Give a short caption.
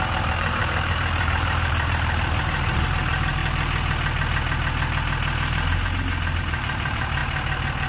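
Old pickup truck engines.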